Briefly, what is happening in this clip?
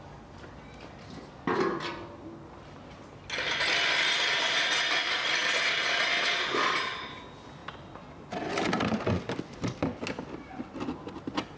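Plastic wheel-arch liner being worked back into place against the bumper.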